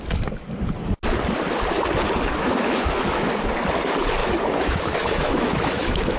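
Creek water rushing steadily, an even noise without pitch. It follows a momentary break in the sound about a second in; before the break there are low bumps on the microphone.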